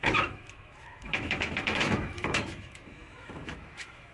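Metal door being handled and opened: a knock a little under half a second in, then a burst of rattling and clattering, and a few lighter clicks near the end.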